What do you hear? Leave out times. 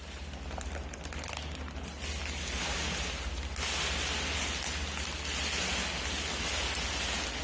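Crinkling and rustling of a foil snack bag as a raccoon handles it and digs into it.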